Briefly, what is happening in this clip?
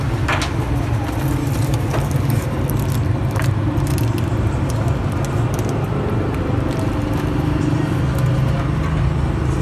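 Steady low rumble of street background noise, with a few sharp clicks scattered through.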